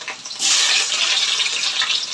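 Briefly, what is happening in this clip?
Sliced onions and green chillies frying in hot oil in a metal kadhai.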